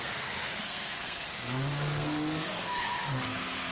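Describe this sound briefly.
Infiniti G35's V6 engine revved while it is being tuned.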